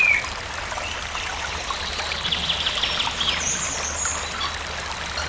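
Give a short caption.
River water flowing steadily.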